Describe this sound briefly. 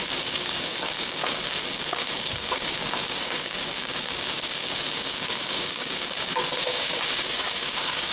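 Diced Chinese sausage sizzling in oil in a nonstick wok, being fried until crunchy and a little burnt.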